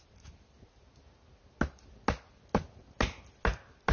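Hatchet chopping into a wooden stick: a steady series of sharp chops, about two a second, starting about two seconds in.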